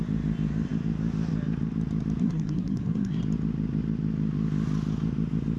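Benelli TNT 600i's inline-four engine running steadily at low revs, with no revving, as the motorcycle rolls slowly along.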